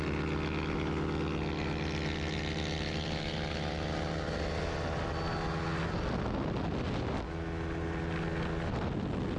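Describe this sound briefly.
Yamaha NMAX 155 scooter's single-cylinder engine under hard acceleration from a crawl.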